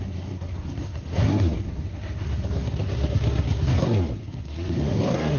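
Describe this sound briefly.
Stock Honda CB750's air-cooled inline-four idling through its original exhaust with open baffles.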